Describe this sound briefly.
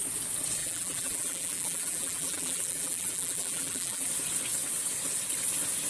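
Consul 16 kg top-load washing machine topping up its water level: a steady rush of water from the inlet valve pouring into the drum.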